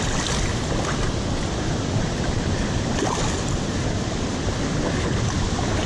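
Steady rush of shallow river current running over rocks, with a few faint taps.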